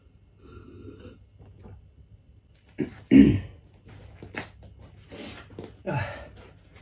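A man's heavy breathing, with a loud forceful exhale or grunt and a second shorter one, plus a few light knocks, as he grips push-up bars on an exercise mat and moves into a plank.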